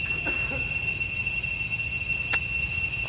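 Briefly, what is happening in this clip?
A long-tailed macaque giving a few short wavering cries.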